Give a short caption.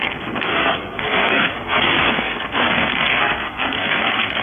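Clear plastic bag crinkling and rustling as it is pulled over a compressed bale of rags and handled. The crackling is irregular.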